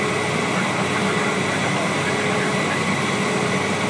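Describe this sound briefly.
Steady cabin noise of a Cessna Citation business jet on the ground: an even rush of engine and air noise with constant tones running through it and no change in power.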